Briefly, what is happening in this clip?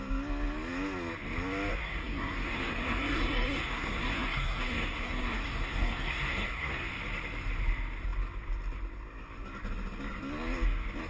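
Dirt bike engine revving up and easing off over and over as it is ridden along a rough trail, its pitch sweeping up and down, with a few knocks from the bike over the ground.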